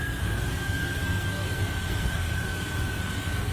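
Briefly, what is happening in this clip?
Commercial kitchen ventilation running: a steady low hum and rush of air, with a thin high whine that drifts slightly lower in pitch.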